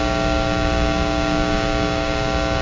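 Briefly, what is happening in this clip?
Steady electrical hum with many overtones, unchanging throughout, heard in place of a soundtrack on a silent film transfer.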